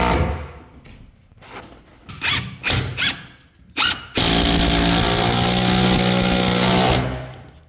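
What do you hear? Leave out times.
Power driver sinking long construction screws through a 2x4 bottom plate into the floor.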